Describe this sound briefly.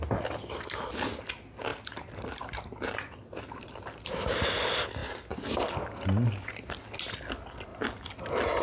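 People chewing and biting crisp home-cooked food.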